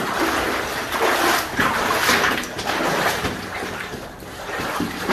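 Boots sloshing and splashing through shallow water on a mine tunnel floor, a few irregular splashing steps.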